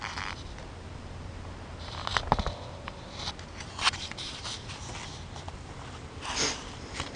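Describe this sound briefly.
Irregular crunching, scraping and rustling from a person walking over rubble and gravel in a stone tunnel, with clothing brushing against the camera.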